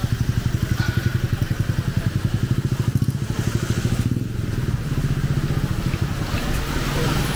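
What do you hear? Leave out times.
A motor vehicle engine running close by, a steady low pulsing throb, over general street noise.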